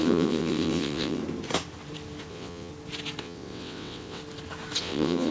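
Ginger domestic cat giving two long meows, one at the start and another about four and a half seconds in, each rising and then falling in pitch.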